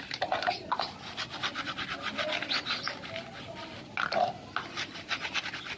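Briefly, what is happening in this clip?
A hand brush scrubbing small soapy plastic bird feeder cups: a rapid, scratchy rasp of strokes.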